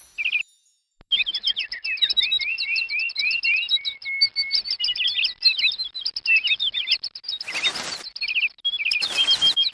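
Small songbirds chirping and twittering in quick, overlapping high chirps, starting after a short silence about one and a half seconds in. Two brief rushing noises cut across the chirping about seven and a half and nine and a half seconds in.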